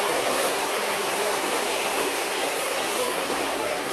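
Shallow mountain stream rushing over boulders and rocks, a steady even rush of water.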